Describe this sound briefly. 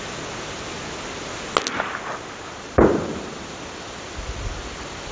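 Two long-range rifle shots landing near the camera. Each is a sharp, really loud crack like a whip crack, the supersonic bullet arriving.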